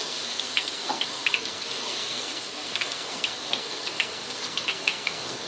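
Batter-coated kenikir leaves deep-frying in a wide wok of hot oil: a steady sizzle dotted with frequent small pops and crackles.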